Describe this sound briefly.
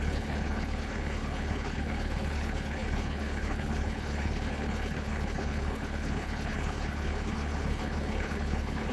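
Engine of a TimberKing 2020 portable bandsaw mill running steadily at a constant speed.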